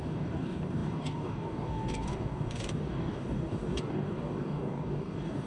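Steady low rumble of a car's engine and tyres heard from inside the cabin while driving, with a few irregular faint clicks.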